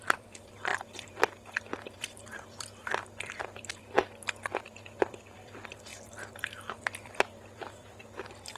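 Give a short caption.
Baked clay pot being chewed.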